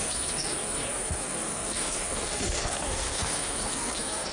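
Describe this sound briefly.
Footsteps of someone walking on dry grass, a few soft steps heard over a steady high hiss, with scattered faint high chirps in the background.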